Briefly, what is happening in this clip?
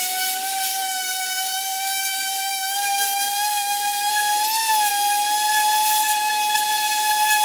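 Random-orbit palm sander with an 80-grit disc sanding a sheet of canvas Micarta to rough up the surface.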